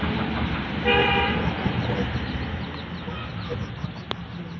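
A brief, steady horn-like toot about half a second in, faint over quiet background noise, with a single sharp click later.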